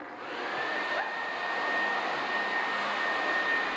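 Electric blower motor switched on, spinning up over about half a second into a steady rushing of air with a high, even whine.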